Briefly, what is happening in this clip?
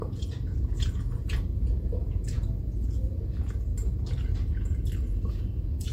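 Eating from a steel bowl with the fingers: small scattered clicks and soft wet sounds of food being scooped.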